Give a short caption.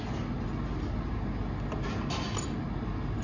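Steady low rumble of traffic and machinery.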